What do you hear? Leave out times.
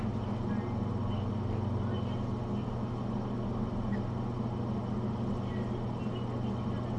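A steady low hum runs throughout.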